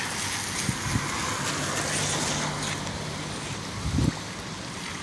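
Street ambience: wind rumbling on the microphone over a steady hum of traffic, with one louder wind bump about four seconds in.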